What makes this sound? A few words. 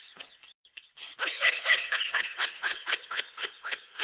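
laughter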